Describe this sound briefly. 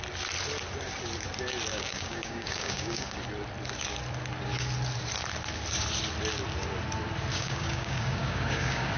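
Footsteps crunching and crackling irregularly through dry leaves and brush.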